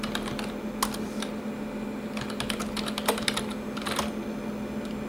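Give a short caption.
Typing on a computer keyboard: short bursts of key clicks in small clusters with pauses between them, over a steady low hum.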